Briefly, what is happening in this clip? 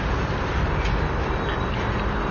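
Freight cars rolling slowly past: a steady low rumble of wheels on the rails.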